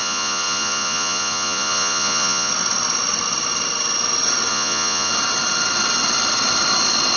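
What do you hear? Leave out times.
CNC baseball-bat turner at work: its saw blade spins at high speed inside the dust hood, cutting the rotating wooden bat blank. A steady high whine rides over a constant rushing noise.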